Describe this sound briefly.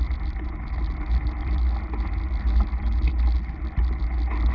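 Mountain bike riding a dirt singletrack, picked up by an action camera as a loud, steady low rumble of wind and vibration on the microphone, with occasional rattling clicks from the bike over rough ground.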